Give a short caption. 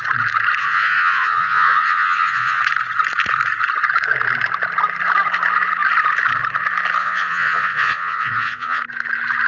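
Underwater sound picked up by a submerged camera: a steady hiss with many scattered clicks and crackles, over a low hum that shifts pitch in steps.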